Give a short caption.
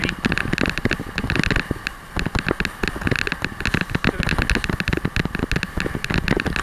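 Dense, irregular rattling and crunching of a wheeled dog-sled rig rolling over a rough dirt track behind a running husky team: quick clicks and knocks with no steady rhythm.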